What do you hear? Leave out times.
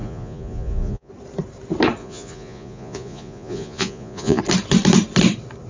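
Stiff white paper and clear packing tape being handled and pressed into a cardboard box.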